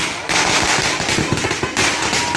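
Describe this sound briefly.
A string of firecrackers going off: a dense, rapid stream of sharp cracks and pops.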